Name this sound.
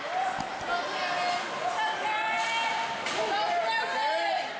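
crowd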